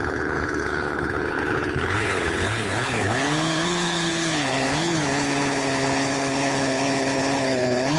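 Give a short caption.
Husqvarna two-stroke chainsaw cutting into oak at full throttle, its engine note sagging and wavering as the chain bites.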